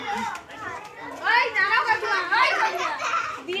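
Children's voices shouting and chattering at play, high-pitched and overlapping.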